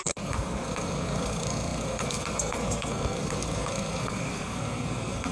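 Steady hiss with scattered short metallic clinks and ticks, irregularly spaced.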